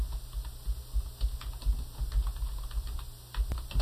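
Typing on a computer keyboard: a quick, irregular run of key clicks as a name is entered.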